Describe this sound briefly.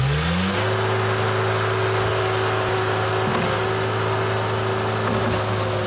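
Bobcat 751 skid steer's diesel engine idling low.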